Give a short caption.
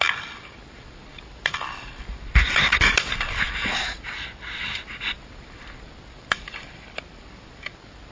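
Shotgun shots.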